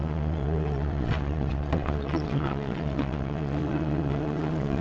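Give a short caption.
Diesel engine of a skid steer loader running steadily under load, with a hydraulic whine that comes and goes as the bucket is worked to push logs.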